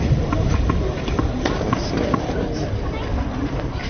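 Light, sharp taps of a tennis ball being handled and bounced between points, the loudest about one and a half seconds in, over a low wind rumble and faint voices.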